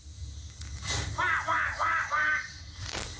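A crow cawing about five times in quick succession, heard through a television speaker. A single sharp click follows near the end.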